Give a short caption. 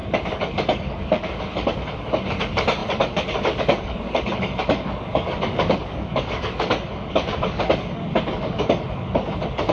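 ICF passenger coach running at speed on the track: a steady rumble of wheels on rail, with frequent clickety-clack beats as the wheels cross rail joints.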